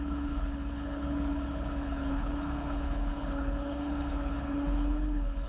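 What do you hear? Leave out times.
Excavator's diesel engine and hydraulics running steadily under load as the bucket digs out sod and dirt, a constant low drone with a steady hum over it.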